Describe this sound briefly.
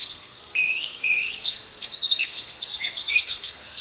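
Many small birds chirping and singing together.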